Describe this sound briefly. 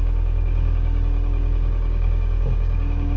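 Forklift running while it carries a loaded pallet, heard from inside its cab: a steady mechanical hum with a mid-pitched whine.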